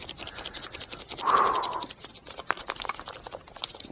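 A plastic pouch of Xtire tyre sealant shaken hard by hand to mix the liquid before it goes into the tyre, making a fast, even run of crinkly ticks. A louder brief swish comes about one and a half seconds in.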